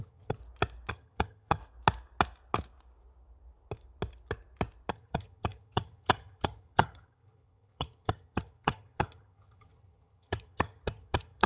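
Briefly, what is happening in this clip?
Small axe chopping into the lower end of an upright wooden pole, sending off wood chips.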